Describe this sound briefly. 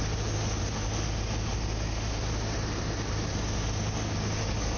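Cessna 172's four-cylinder Lycoming piston engine and propeller droning steadily on final approach and landing.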